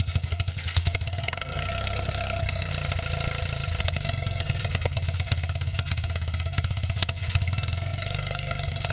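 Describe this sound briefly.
Yamaha Badger ATV's small single-cylinder four-stroke engine idling steadily, running after a top-end rebuild with freshly lapped valves.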